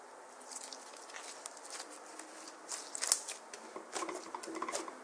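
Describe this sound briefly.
Slime being handled and pressed against a tabletop, giving sharp sticky clicks and crackles.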